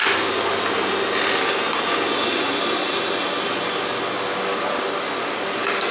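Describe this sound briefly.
Steady background hum of a workshop.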